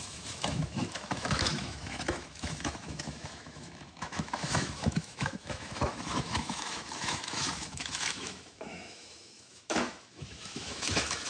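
Foil-wrapped trading card packs sliding out of a tipped cardboard box and being handled and stacked on a table: irregular taps, knocks and light scraping, with one sharper knock about halfway.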